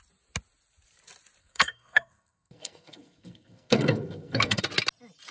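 Metal objects clinking: a few sharp clicks with a short ring, then a clattering, jangling rattle lasting about a second.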